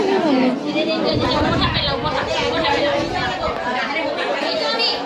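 Several women chattering at once, their voices overlapping in a busy room.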